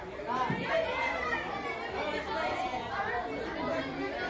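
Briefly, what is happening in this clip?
Many students talking over one another, a steady overlapping chatter of voices in a crowded room.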